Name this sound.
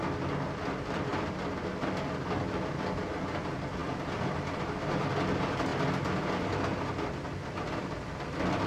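rain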